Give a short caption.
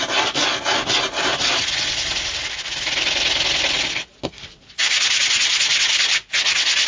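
Steel kitchen-knife blade rubbed rapidly back and forth on wet sandpaper to take off rust.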